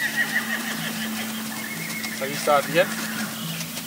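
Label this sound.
horse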